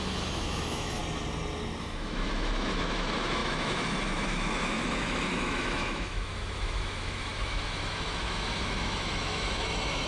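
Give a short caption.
Large farm tractor's diesel engine running steadily under load while it pulls a land leveller through loose soil.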